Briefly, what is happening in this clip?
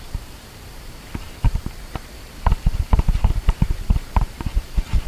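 Norco Team DH downhill mountain bike descending a rough dirt trail.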